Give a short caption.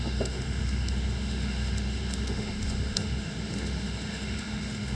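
Underwater ambience heard through an action camera's waterproof housing: a steady low hum with scattered faint clicks and crackles.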